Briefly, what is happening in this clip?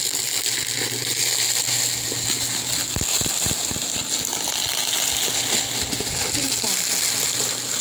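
Plastic packaging crinkling and rustling as black plastic wrap is pulled off a parcel by hand.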